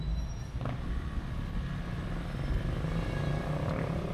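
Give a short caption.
Busy city-street traffic: a steady rumble of passing vehicles.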